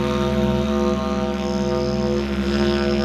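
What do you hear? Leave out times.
Didgeridoo playing one steady low drone, with overtones that glide upward and shift above it.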